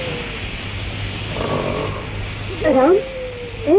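Drawn-out, meow-like vocal sounds over a steady hiss. A long tone sinks slowly in pitch, then two short calls swoop up and down in pitch near the end.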